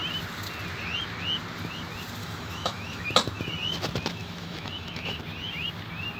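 Peafowl chicks peeping over and over, short high chirps that each rise and dip, two or three a second. A few sharp taps about two and a half to four seconds in, the loudest about halfway through.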